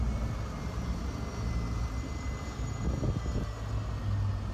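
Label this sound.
bus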